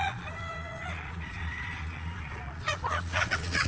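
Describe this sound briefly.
A flock of chickens, mostly roosters, clucking while they feed.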